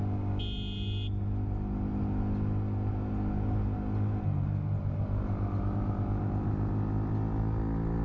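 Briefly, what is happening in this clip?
Yamaha R15M's single-cylinder engine heard from the saddle, accelerating through the gears: the pitch climbs in each gear and drops at each upshift, several times over.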